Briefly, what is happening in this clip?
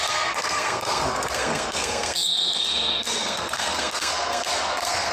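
Speedball rackets striking the ball tethered to its pole, a continuous string of sharp taps, over a murmur of voices in the hall.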